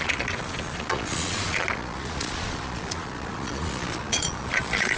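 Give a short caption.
Plastic radiator side cover and metal radiator guard of a motorcycle being handled and taken off.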